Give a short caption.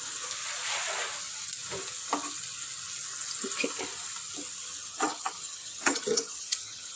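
Jackfruit-and-rice batter fritters frying in hot ghee with a steady sizzle.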